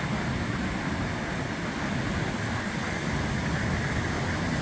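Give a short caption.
Steady wind noise buffeting the microphone, mixed with the wash of breaking surf.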